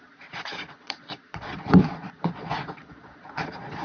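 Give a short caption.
Stiff brown paper being handled and pressed into place, with short rustles and scrapes of paper against paper.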